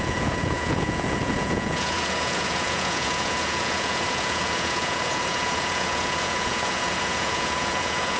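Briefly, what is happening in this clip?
Steady drone of an aircraft engine with a constant high whine.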